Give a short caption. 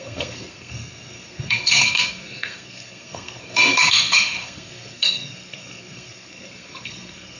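Metal spoons clinking against glass and ceramic serving bowls: a handful of sharp, ringing clinks in irregular clusters.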